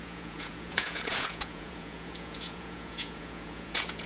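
Small metal parts such as bolts clinking as they are set down and dropped on a steel workbench during a transmission teardown: a quick cluster of clinks about a second in, then a few single clinks.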